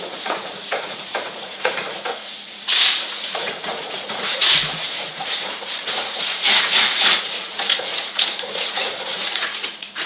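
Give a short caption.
Hand wet-sanding of a painted car bumper with 1200-grit wet sandpaper: quick back-and-forth rasping strokes of the wet paper on the paint.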